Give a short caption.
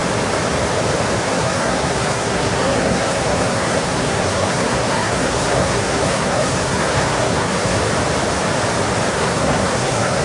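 Mountain stream pouring over a three-tier stepped concrete weir: a steady rush of falling water.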